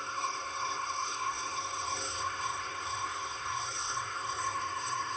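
Proxxon chop saw cutting through brass rod stock: the motor's steady whine drops a little in pitch as the blade bites, holds under load, then rises again near the end as the blade cuts through.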